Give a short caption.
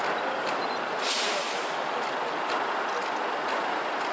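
Steady city road traffic.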